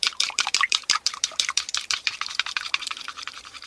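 Wooden chopsticks beating a raw egg in a bowl: quick clicks of the sticks against the bowl, about seven or eight a second, getting quieter toward the end.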